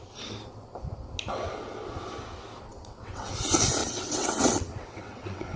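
A person slurping instant ramen noodles from budae-jjigae stew: a long, loud hissing slurp about halfway through, after a shorter one about one and a half seconds in.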